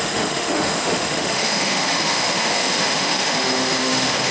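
F/A-18 jet engines running on a carrier flight deck: a steady, even noise, joined about one and a half seconds in by a high, thin whine that holds.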